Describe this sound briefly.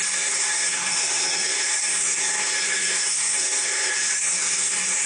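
A CPC-RC55 desktop CNC router runs steadily as it carves wood: a high spindle whine and cutting hiss, under a set of steady motor tones, some of which drop in and out as the axes move.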